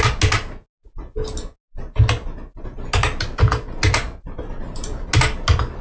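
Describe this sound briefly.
Typing on a computer keyboard.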